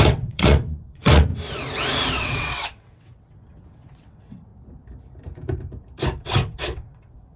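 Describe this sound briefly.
Cordless drill driving screws into a wooden frame strip.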